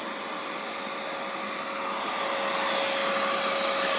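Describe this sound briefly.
Shop vacuum running with a steady whine, sucking up metal drill shavings from a van's sheet-metal roof.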